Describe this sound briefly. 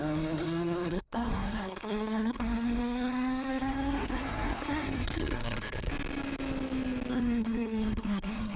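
Sport motorcycle engine heard from the rider's helmet camera, its pitch rising and falling repeatedly as the bike accelerates through the gears and slows again.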